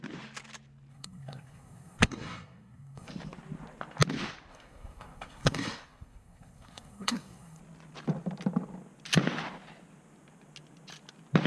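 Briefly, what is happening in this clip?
Shotgun shots: sharp reports.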